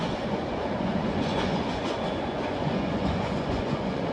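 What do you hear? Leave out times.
Train running on the station tracks: a steady rumble of wheels on rail with a few scattered clicks.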